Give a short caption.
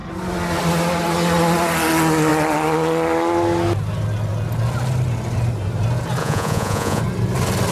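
Stock car engines racing around an oval track, their pitch dropping as they slow for the turns and climbing again as they accelerate out, lap after lap.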